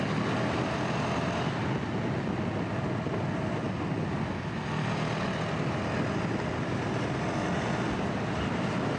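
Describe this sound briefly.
Motorcycle running steadily at road speed, with wind rushing over the helmet-mounted action camera's microphone.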